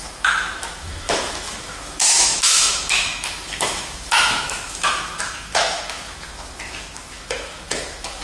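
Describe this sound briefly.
Wet hearts slapping into bare hands as they are juggled: about a dozen irregular soft smacks, each with a short echo.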